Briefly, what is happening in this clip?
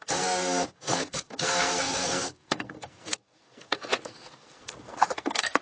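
A power saw with a long flat blade cutting through the old wooden handle at a hammer head.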